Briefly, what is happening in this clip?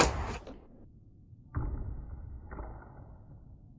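Ball hockey stick blade rapidly tapping and dragging a ball on a practice mat during stickhandling: a fast clatter of clicks in two long runs, with a pause of a few scattered knocks between them.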